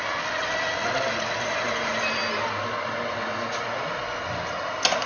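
Radio-controlled model construction trucks running: a steady mechanical whir, with one sharp click about five seconds in.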